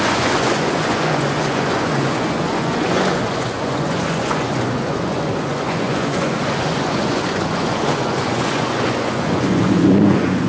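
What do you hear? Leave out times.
Large powerboats running past at speed: a steady engine drone under the rush of spray and wake, with heavy wind noise on the microphone.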